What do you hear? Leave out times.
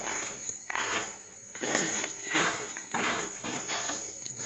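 Footsteps on a stony floor.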